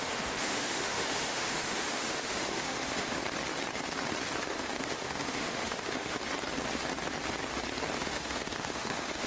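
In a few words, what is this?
rain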